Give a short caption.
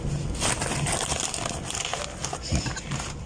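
Irregular crinkling and light clicks of kitchen handling: a fork picking up mango slices from a plate and laying them on graham crackers in a plastic food container.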